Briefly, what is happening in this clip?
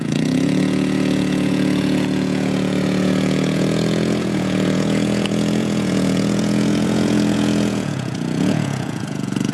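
Sport quad engines revving up and down as they ride and slide through the dirt, the engine note rising and falling again and again.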